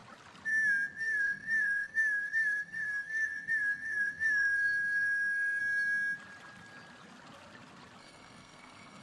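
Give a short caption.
High-pitched whistled snakehead lure call: a run of about eight quick warbling notes that settles into a held note.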